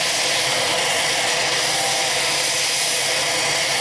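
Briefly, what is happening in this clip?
A Dutch AH-64D Apache Longbow helicopter's gas turbine running steadily on the ground during an engine run: a loud, even rushing hiss with a faint high whine.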